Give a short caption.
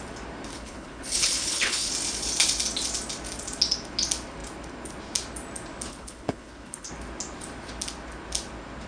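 Cold, hardened lard hitting a hot wok.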